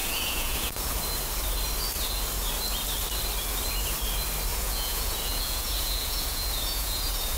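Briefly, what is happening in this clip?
Woodland birds singing and calling, with one short high note repeated many times, over a low steady rumble.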